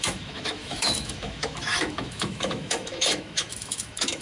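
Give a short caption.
A metal clamp being worked and tightened by hand on a steel table frame.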